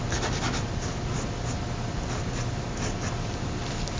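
Paintbrush loaded with acrylic paint scratching and dabbing on canvas in short, faint strokes, several a second, over a low steady room hum.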